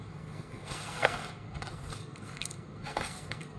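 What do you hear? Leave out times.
Rigid plastic packaging tray and neckband earphones being handled: a string of light clicks, taps and scrapes of plastic.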